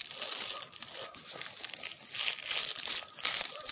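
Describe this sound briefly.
Irregular rustling and crackling of dry grass and twigs being disturbed on the ground.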